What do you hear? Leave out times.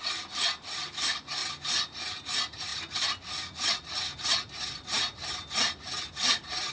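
TrailBlazer 24-inch takedown buck saw cutting through a log about 10 inches thick, the blade rasping through the wood in a quick, even rhythm of strokes.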